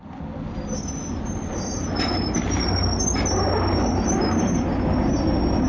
Sound effects > Vehicles
final bus 20
bus, finland, hervanta